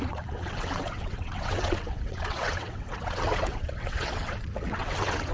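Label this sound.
kayak paddle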